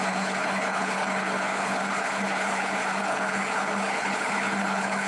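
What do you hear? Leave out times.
JTC OmniBlend V heavy-duty blender motor starting up and blending chunks of vegetables and fruit in orange juice.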